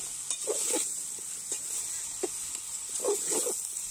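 Chopped raw jackfruit sizzling in a metal pot on a wood fire as a spoon stirs it, with a steady high hiss. Short animal calls, like a dog barking, break in several times, most in a cluster near the end.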